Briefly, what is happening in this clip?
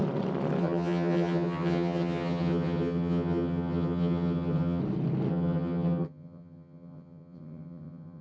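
Propeller aircraft engines of a formation of three planes passing overhead.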